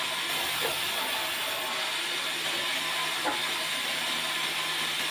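Vertical band saw running steadily while slabs of bark-covered wood are fed through its blade, giving a continuous hiss over a low motor hum. A couple of light knocks from the wood being handled come about one second and nearly three and a half seconds in.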